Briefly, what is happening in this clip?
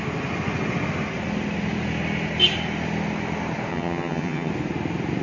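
Motor vehicle traffic running steadily.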